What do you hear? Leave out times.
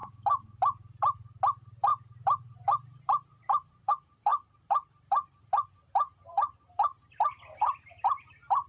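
A waterhen's call.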